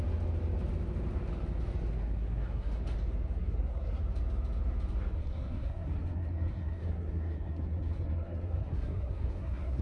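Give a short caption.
Volvo B7TL double-decker bus on the move, heard from inside the passenger saloon: its six-cylinder diesel engine and drivetrain make a steady low rumble, with the engine note rising and falling as the bus pulls away and eases off.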